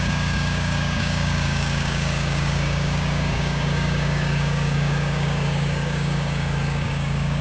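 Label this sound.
skid steer engine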